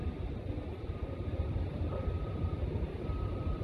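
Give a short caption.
Steady low outdoor rumble of a port heard from a ship's upper deck.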